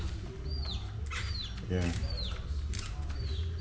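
A bird calling over and over, each call a short high note that falls in pitch, one or two a second, over a low steady hum.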